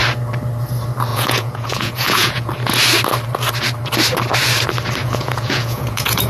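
A paper slip crinkling and rustling as it is handled, in short irregular crackles with a couple of sharper ones, over a steady low hum.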